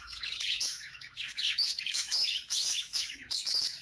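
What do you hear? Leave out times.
A group of pet budgerigars chirping and singing in a rapid, continuous, high-pitched chatter.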